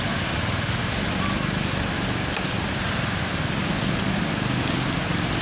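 Outdoor ambience: a steady low rumble, with a few faint high chirps and a single sharp click about two and a half seconds in.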